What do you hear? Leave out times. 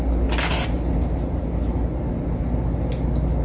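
Light metallic clicks from the brass plug and small parts of an Evva 3KS lock being handled and fitted during reassembly.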